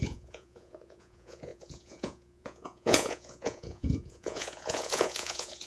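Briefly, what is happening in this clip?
A few scissor snips cutting into a small cardboard mystery-mini box.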